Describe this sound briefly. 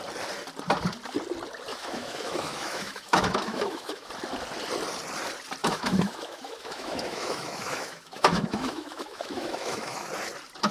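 A canoe being bailed out with a bucket.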